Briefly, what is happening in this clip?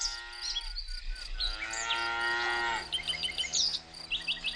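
Cattle mooing, about five long calls one after another, over a steady, evenly pulsing chirping of crickets.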